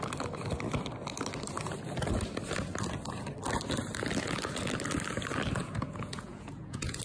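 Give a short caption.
A baby crinkling and rustling a plastic packet with her hands, on and off throughout, with irregular crackles. It opens with the baby's brief high vocal sound that falls in pitch, the loudest moment.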